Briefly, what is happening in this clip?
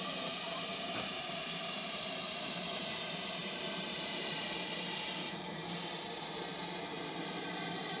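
GWR Modified Hall 4-6-0 steam locomotive No. 7903 drawing slowly along a station platform, its steam hissing steadily and growing louder as it approaches.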